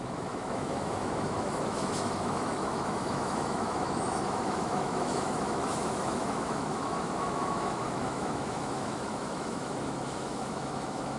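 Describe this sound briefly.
Bus engines running at a bus station amid steady traffic noise.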